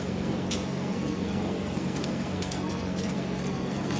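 A knife slicing bitter gourd into thick rounds: faint, irregular taps over a steady low hum.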